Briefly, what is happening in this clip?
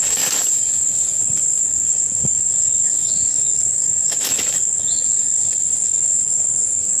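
Insects trilling steadily in one high, unbroken tone, with a few brief knocks over it.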